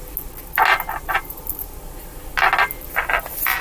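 Short taps and scrapes of tarot cards and small objects being handled on a tabletop, about six in all, the loudest about a second in.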